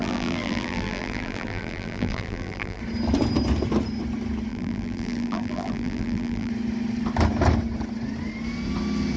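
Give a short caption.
Dennis Elite 6 refuse lorry's Terberg OmniDe bin lift tipping two wheelie bins: the bins clatter and bang against the lift while a hydraulic whine rises.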